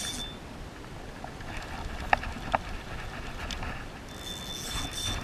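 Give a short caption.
Spinning reel being cranked in bursts, its gears whirring as line is wound in.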